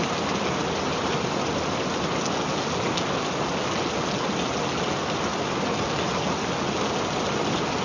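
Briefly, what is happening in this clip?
Steady rainfall: an even hiss of many drops landing on a wet surface, with a few single louder drop ticks standing out.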